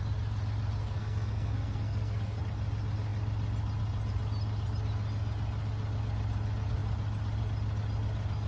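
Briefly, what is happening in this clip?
Narrowboat's diesel engine running steadily under way, a deep even drone.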